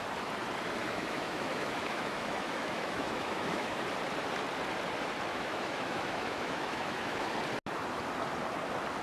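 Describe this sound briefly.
Mountain stream rushing over boulders in small rapids: a steady, loud rush of white water.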